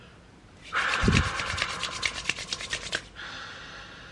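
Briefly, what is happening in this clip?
A deep breath drawn through hands cupped over the face.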